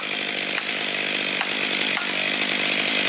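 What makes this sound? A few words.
chainsaw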